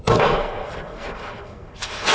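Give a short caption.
Stealth Fireworks 'Terminator' multishot cake firing.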